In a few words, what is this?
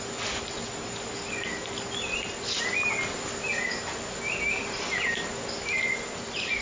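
animal chirps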